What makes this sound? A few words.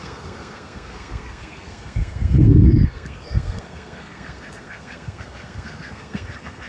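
duck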